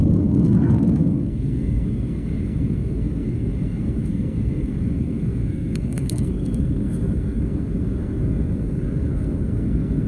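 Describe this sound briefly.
Airliner cabin noise: a steady low rumble of engines and airflow.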